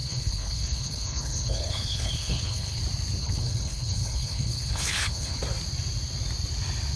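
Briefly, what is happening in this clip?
Insects calling in a steady, unbroken high drone at two pitches over a low rumble.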